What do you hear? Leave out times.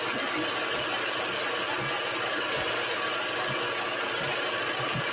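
Food processor motor running steadily with an even whirring hum, chopping a thick vegetable and sea-moss mix that it is not breaking down the way the cook wants.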